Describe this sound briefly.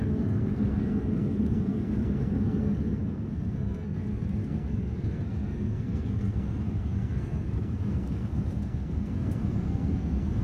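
Airliner cabin noise of a Boeing 787-9 in cruise: a steady low drone of engines and rushing air, with a constant low hum running through it.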